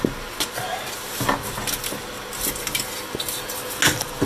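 A few light, scattered clicks and knocks of metal parts as an old rear strut and coil spring assembly is worked loose and lowered out of the wheel well, the loudest knock about four seconds in.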